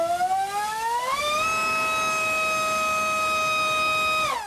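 Dr Mad Thrust 2870 3000kv brushless inrunner motor spinning a 4.75x4.75 propeller on a thrust stand. It makes a loud whine that rises in pitch as it throttles up over about a second and a half, holds a steady pitch, and falls as it spools down near the end.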